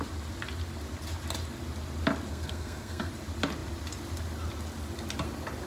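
Metal slotted spatula clicking and scraping against a frying pan as pieces of pan-fried fish are turned and lifted, with faint sizzling of the oil. Scattered sharp clicks, the loudest about two seconds in, over a steady low hum.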